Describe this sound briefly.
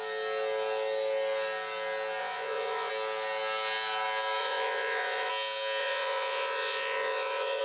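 Federal Signal Thunderbolt 1000T rotating dual-tone civil defense siren sounding a steady two-pitch tone during a test.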